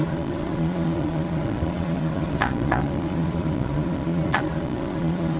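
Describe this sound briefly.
A steady mechanical hum with several fixed pitches, broken by about nine sharp clicks or knocks at irregular intervals.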